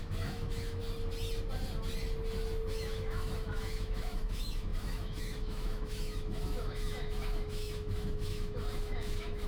Hsinchu City, Taiwan - Local Train
from Hsinchu Station to Sanxingqiao Station